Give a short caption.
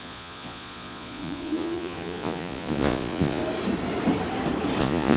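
New York City Subway R46 train pulling out of the station.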